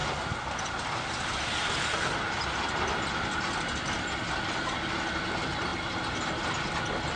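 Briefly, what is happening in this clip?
Open-sided resort tram moving along a paved path, heard from its rear seat: a steady drone of motor and tyres, with a faint steady whine over it.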